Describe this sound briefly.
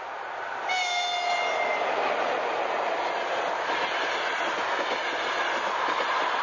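An EP1M electric locomotive and its long express passenger train pass close by at speed.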